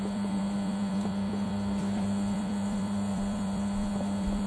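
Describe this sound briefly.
High-current supply transformer humming steadily under heavy load, pushing about 1400 amps through a padlock's steel shackle and heating it to a glow.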